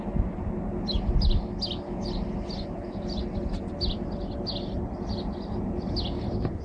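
A bird chirping, a quick series of short high notes about three a second, over a steady low hum, with a few light bumps from hands working at the plastic pillar trim.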